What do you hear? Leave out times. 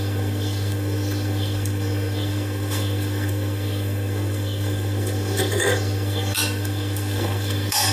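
A metal spoon, a glass bowl and a stainless steel mesh sieve clinking and scraping as soaked rose petals are scraped out of the bowl into the strainer.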